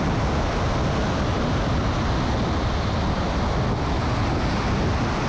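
Loud, steady storm noise: heavy surf breaking and washing up the shore, with strong wind buffeting the microphone as a dense low rumble.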